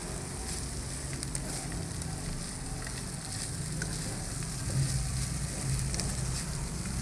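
Diced pork and onions sizzling in hot oil in a metal wok, stirred with a spatula that scrapes and taps the pan now and then.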